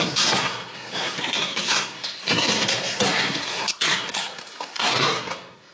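Footsteps crunching in snow, about two steps a second and uneven, with a sharp click about three and a half seconds in.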